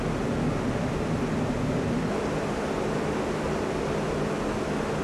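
Steady rushing noise with a faint low hum beneath it, fading in at the start and dropping off just after the end.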